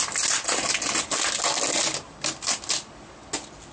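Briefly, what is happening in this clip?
Trading-card pack wrapper crinkling as it is handled and opened.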